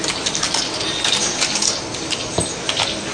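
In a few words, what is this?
poker chips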